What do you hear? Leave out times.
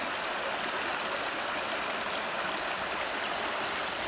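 A shallow, stony river running over rocks and gravel, a steady rushing of water.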